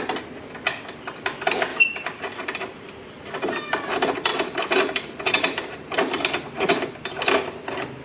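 An Allen key working a bolt on a scooter's top-box base plate: repeated bursts of metal clicking and rattling as the key turns and is reset in the bolt head, with a short pause about two and a half seconds in.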